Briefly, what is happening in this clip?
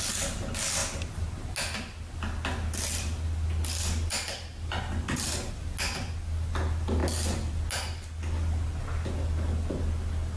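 Hand ratchet clicking in short, irregular runs as the bolts of a 45RFE transmission valve body are turned down to about 70 inch-pounds.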